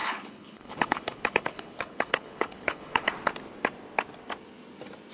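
Kitchen knife cutting tomatoes on a wooden cutting board: a run of quick, irregular taps of the blade striking the board.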